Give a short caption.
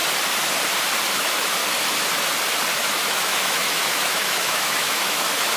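Water cascading down a waterfall's rock steps: a steady, even rush of falling water.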